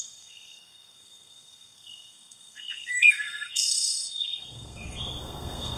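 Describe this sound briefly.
Small birds chirping, in two short bouts of high, quick calls and trills.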